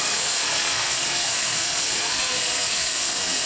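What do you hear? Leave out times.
Steady hiss of steam from a standing Victorian Railways R class 4-6-4 steam locomotive, R707.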